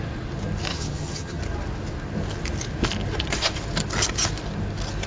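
Folded paper of an origami model rustling and crinkling as fingers handle it: a scatter of crisp crackles, thickest about two and a half to four seconds in.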